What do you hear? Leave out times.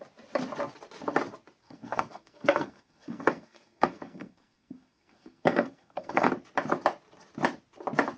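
The hand-turned mechanism that moves the incline frame of a homemade plywood table-saw box is being worked: irregular wooden rubbing, scraping and knocking.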